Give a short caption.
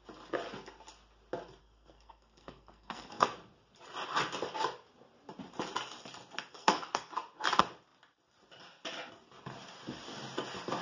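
Taped cardboard box being opened by hand: irregular crackling, scraping and rustling of cardboard and packing tape, with scattered sharp knocks as the flaps are worked open.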